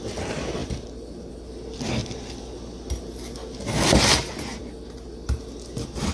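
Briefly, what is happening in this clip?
A chef's knife cutting through watermelon and knocking on a wooden cutting board: a series of separate chops with softer slicing noise between them.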